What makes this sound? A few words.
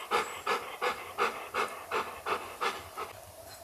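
dog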